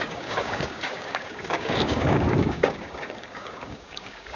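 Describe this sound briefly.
Sea water rushing and splashing along the hull of a sailing yacht under way, with wind buffeting the microphone. The rushing swells to its loudest.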